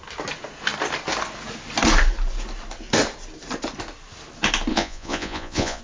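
Clatter of hand tools being picked out of a box: scattered clicks and knocks, with a heavy knock about one and a half seconds in, a sharp click a second later, and a run of lighter clinks near the end.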